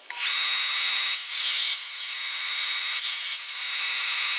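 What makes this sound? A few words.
belt sander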